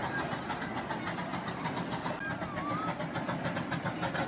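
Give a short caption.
Miniature zoo train rolling past at close range across a wooden trestle bridge: the locomotive's engine running and the passenger cars rumbling and clattering on the track, with a few faint chirps above it.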